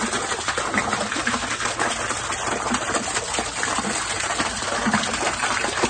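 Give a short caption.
Water from a wall fountain falling in thin streams and splashing steadily into a shallow pool.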